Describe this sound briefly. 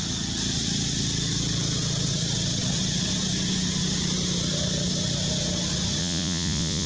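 Steady outdoor drone.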